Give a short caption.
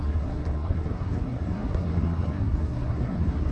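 Scania V8 diesel truck engine running steadily while driving, heard inside the cab as a low rumble mixed with road noise.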